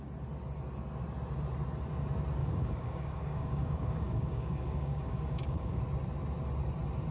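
IDYLIS 12k BTU portable air conditioner running in cooling mode, heard close at its rear grille: the rotary compressor and condenser fan make a steady low hum with a rushing of air. It grows louder over the first two seconds, then holds steady.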